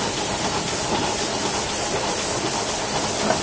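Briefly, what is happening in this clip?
Crown 2-foot-gauge steam locomotive under way, with a loud, steady hiss of steam.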